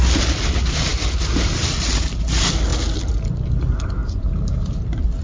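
Plastic bag rustling and crinkling as cat food is handled, loudest for the first three seconds, then fainter.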